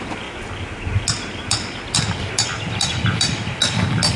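Hammer driving a tent peg into the ground: a steady run of about nine sharp strikes, roughly two a second, starting about a second in.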